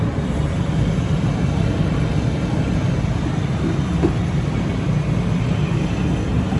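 Steady low rumbling noise, with a small tap about four seconds in.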